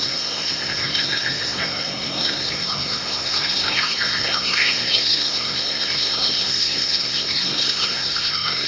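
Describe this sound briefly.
Forest insects: a steady high-pitched drone with a regular pulsing call above it, and scattered short chirps.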